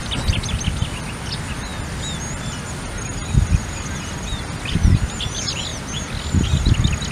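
Many small birds chirping and twittering, a steady stream of short rising and falling calls, with a few brief low rumbles of wind on the microphone now and then.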